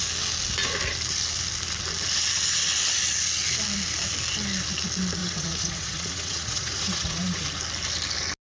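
Fish pieces frying in masala in a clay pot, sizzling steadily, while a ladle stirs them with a couple of knocks against the pot about half a second in. The sizzle swells around two and a half seconds in, and the sound cuts off abruptly just before the end.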